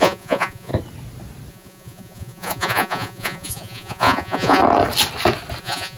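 Pages of a picture book being turned and handled: a few light taps, then soft paper rustling, loudest about three and a half to four and a half seconds in.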